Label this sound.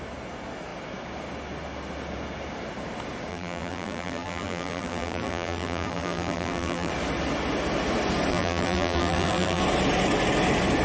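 diesel locomotive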